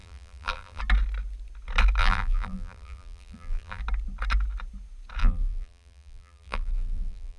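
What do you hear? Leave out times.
Irregular clicks and taps from small birds landing, hopping and pecking at seed on a wooden tray feeder, heard close up, with low thuds and rumbles coming and going among them.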